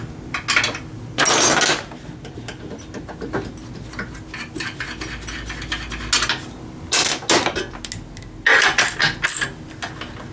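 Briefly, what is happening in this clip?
Metal hand tools clicking and clinking against motorcycle engine parts in scattered clusters.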